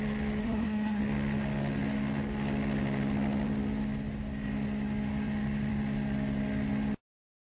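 Ship's horn of the liner MV Britannic sounding one long, steady blast over a low rumble. It cuts off abruptly about seven seconds in.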